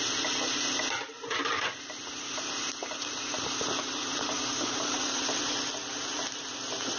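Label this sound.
frying food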